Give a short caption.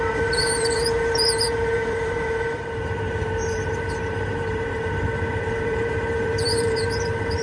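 Tractor and Dewulf Certa 40 combination potato planter with built-in tiller running steadily under working load, a continuous mechanical hum with a steady whine.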